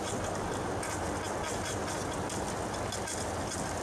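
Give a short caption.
Window air conditioner running, fitted with a replacement 35/6 µF dual run capacitor: a steady hum from its compressor and fan. Its plastic front grille clicks and taps repeatedly as it is handled and pushed into place.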